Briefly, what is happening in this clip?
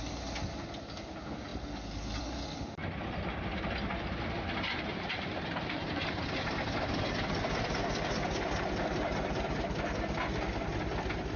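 Mann steam wagon's steam engine running as the loaded wagon drives along, with a fast, even beat and occasional knocks.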